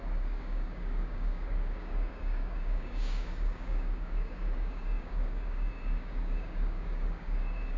Zhongli City - Bus Terminus
in the Bus station hall, Sony PCM D50 + Soundman OKM II